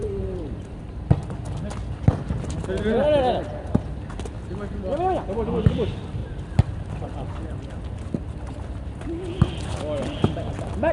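A volleyball being struck: about seven sharp slaps of hands on the ball spread across the rally, the loudest about two seconds in. Players shout calls between the hits.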